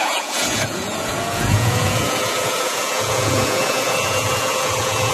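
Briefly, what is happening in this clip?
A 1969 Mustang's 351 Cleveland V8 starting.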